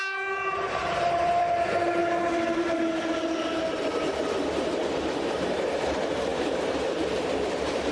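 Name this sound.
freight train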